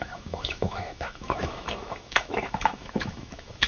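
Scattered soft clicks and rustles close to the microphone, irregular and with no steady rhythm, over a quiet background.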